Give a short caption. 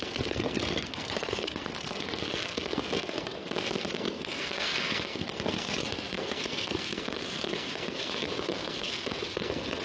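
Many firecrackers and fireworks going off at once, a dense, unbroken crackle of bangs from all around.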